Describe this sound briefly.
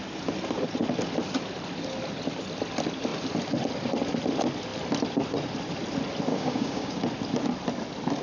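A hex screwdriver backing small screws out of the robotic mower's plastic top cover: irregular light clicks and taps of the tool and screws against the plastic.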